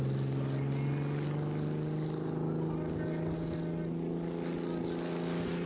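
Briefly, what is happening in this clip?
International Harvester Farmall tractor engine running hard under heavy load as it drags a weight-transfer pulling sled.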